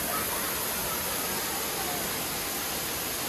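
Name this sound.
waterfall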